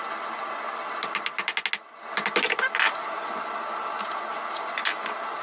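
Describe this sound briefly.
Hand carving with a carving gouge on a wooden gunstock.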